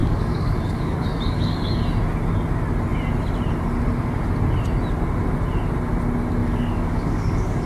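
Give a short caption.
Steady road and engine noise of a car driving at speed on a highway, heard from inside the cabin, with birds chirping several times over it.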